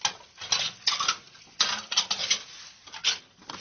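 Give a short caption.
Plastic toy dishes clattering and knocking in a plastic toy kitchen sink: irregular light clicks and taps as a plate and the toy faucet are handled.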